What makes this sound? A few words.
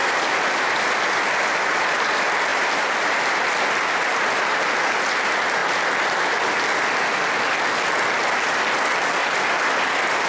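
applause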